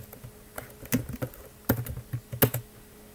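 Computer keyboard typing: scattered, irregular keystrokes, quieter after about two and a half seconds in, picked up through a laptop's built-in microphone.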